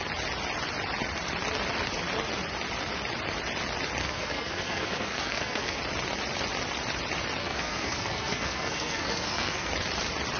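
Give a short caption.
Heavy rain falling steadily, an even hiss throughout.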